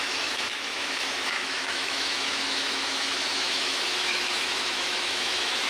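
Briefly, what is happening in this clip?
Cassava pieces deep-frying in hot oil in a pan, a steady sizzle throughout. Scattered clicks and scrapes come from a metal slotted spoon stirring the pieces and lifting them out.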